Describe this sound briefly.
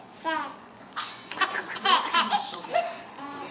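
Young baby laughing over and over in short, high-pitched bursts while his feet are moved about.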